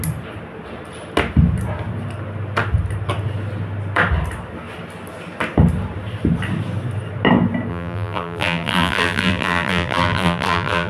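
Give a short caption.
Roti dough being slapped rapidly between the palms to flatten it by hand.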